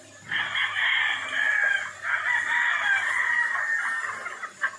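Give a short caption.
Roosters crowing: two long crows.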